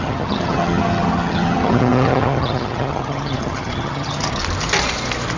Berlin: Vermessungspunkt Friedelstraße / Maybachufer - Klangvermessung Kreuzkölln ::: 26.05.2011 ::: 19:03
Berlin, Germany, 26 May 2011